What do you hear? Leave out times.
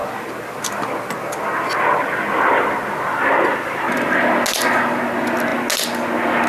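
Pneumatic brad nailer firing 1.5-inch brads into cedar box panels.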